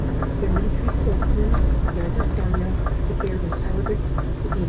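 Car turn-signal indicator ticking evenly, about three clicks a second, inside the cabin over the low rumble of the engine and road.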